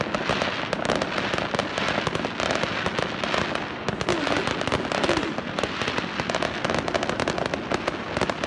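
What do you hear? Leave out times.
Many fireworks and firecrackers going off at once.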